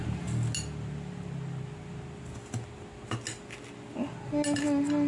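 Small kitchen knife slicing bitter gourd on a plastic cutting board: scattered sharp clicks and taps of the blade, two early ones with a short metallic ring. About three-quarters of the way in a person starts humming a held, slowly stepping note.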